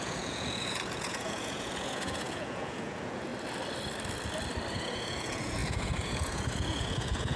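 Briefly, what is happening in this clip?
Outdoor ambience with a steady background hum of distant traffic.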